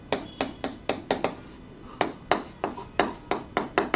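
Marker pen writing on a whiteboard: an irregular run of short, sharp taps, one with each stroke.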